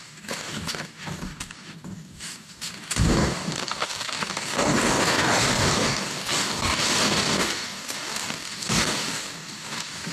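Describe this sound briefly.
Dry leaf litter and brush crunching and rustling as someone works in forest undergrowth.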